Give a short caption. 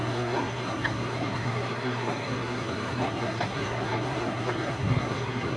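Potter's wheel running with a steady low hum while a plate of wet clay is thrown on it by hand.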